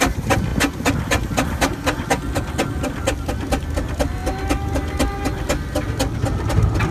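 Wallis & Steevens steam traction engine working on the move: an even, rapid beat of sharp chuffs, about four to five a second, over a low rumble. The beat fades about halfway through, leaving the rumble.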